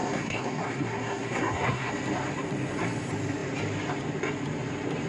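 Ginger-garlic paste frying in hot oil with onions in an aluminium pressure cooker, a steady sizzle with scattered small crackles as it is stirred.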